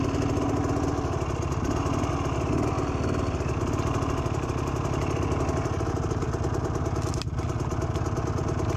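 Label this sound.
dirt bike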